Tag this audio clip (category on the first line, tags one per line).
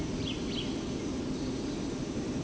Soundscapes > Nature
data-to-sound
phenological-recording
natural-soundscape
soundscape
field-recording
raspberry-pi
weather-data
Dendrophone
sound-installation
nature
artistic-intervention
modified-soundscape
alice-holt-forest